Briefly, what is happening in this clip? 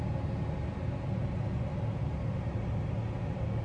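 Tractor engine running steadily under load, driving a PTO-powered rotary cutter (bush hog) through grass, heard from inside the cab: a steady deep rumble with a few constant tones over it.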